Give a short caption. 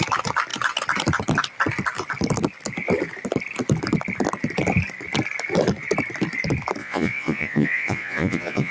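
A steady chorus of frogs calling, over dense, irregular pattering from rain falling throughout.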